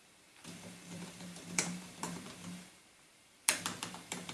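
Motor-driven Shallco rotary step attenuator switch being stepped by remote control: a low motor hum with sharp clicks as the switch snaps through its detent positions. It comes in two runs, the second starting with a sudden loud click near the end.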